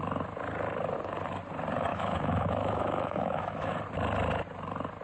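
A big cat growling, rough and noisy, in a few drawn-out swells, the strongest near the end.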